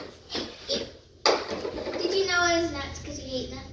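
Children laughing and squealing: a few short laughs, then a sudden louder outburst about one and a half seconds in that rises into a long high squeal.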